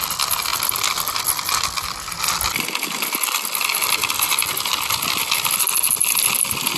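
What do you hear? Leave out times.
Toy van's small wheels rolling and scraping over rough concrete as it is pushed by hand.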